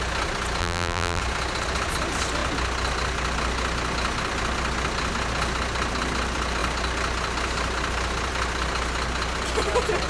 Walking Holme Sids Cafe
Traffic passing at the central junction in Holmfirth. Walking Holme